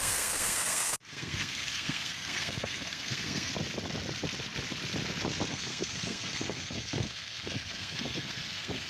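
Ballast water gushing out of a ship's ballast-tank air vent head and splashing down, the sign that the tank is pressed full during its pressure test. A loud, even rush of water stops suddenly about a second in and gives way to a quieter, irregular splashing outflow.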